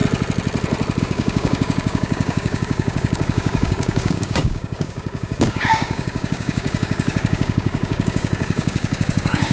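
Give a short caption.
Small petrol engine of a snow vehicle, freshly started after priming, running steadily with a fast, even beat.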